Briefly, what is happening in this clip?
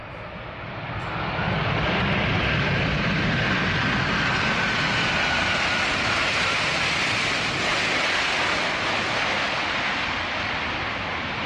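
Jet engines of a Boeing 747 freighter on its landing roll-out.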